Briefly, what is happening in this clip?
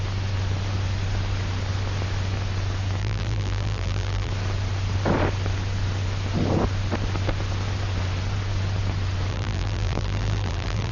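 Steady hiss and low hum of an old film soundtrack.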